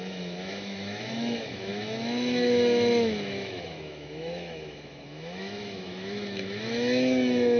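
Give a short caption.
A 2008 Ski-Doo Summit XP snowmobile's two-stroke engine, heard from the rider's seat, revving in about six bursts as it pushes through deep powder snow.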